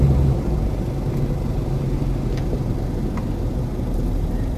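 Low, steady rumble of a car's engine and road noise heard from inside the cabin while driving. The low engine note eases off about half a second in.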